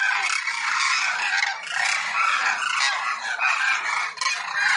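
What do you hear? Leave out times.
A large flock of demoiselle cranes calling all at once: a dense chorus of many overlapping calls with no break.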